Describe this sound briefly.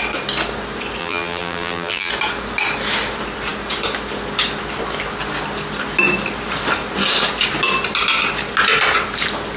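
Metal spoons and chopsticks clinking and scraping against ceramic bowls and plates in irregular clinks, with a faint steady hum underneath.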